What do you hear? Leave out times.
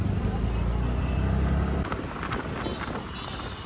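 Auto-rickshaw's small single-cylinder engine running as it drives through street traffic, heard from the passenger seat.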